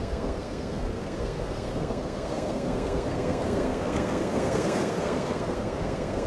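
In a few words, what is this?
outboard engine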